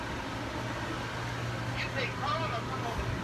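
Steady low hum of airliner ventilation during boarding, with faint background voices about one and a half to two and a half seconds in.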